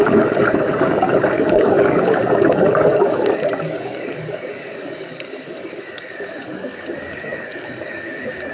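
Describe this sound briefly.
Scuba diver's exhaled breath bubbling out of the regulator underwater.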